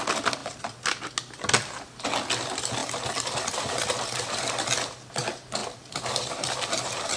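A wire whisk stirring thick pecan pie filling full of pecan halves in a plastic bowl, its tines clicking rapidly and evenly against the bowl and nuts, with a couple of short pauses. At the start, a plastic bag of pecans crinkles as it is shaken out.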